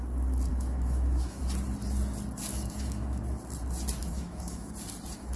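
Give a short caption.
Fibra Natura raffia yarn rustling and scratching as a crochet hook draws it through the stitches, with many faint small ticks over a low rumble.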